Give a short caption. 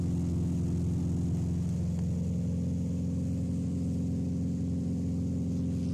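Tow boat's engine running at a steady drone, with the hiss of the churning wake water over it.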